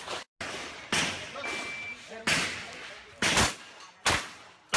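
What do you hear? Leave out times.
Pistol shots fired in rapid strings, many as quick pairs, with short pauses between strings.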